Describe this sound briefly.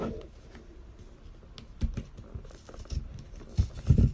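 Hands handling and opening a rigid cardboard box.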